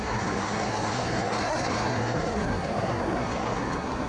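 Steady car noise, the engine's low rumble and road noise, heard from inside a car.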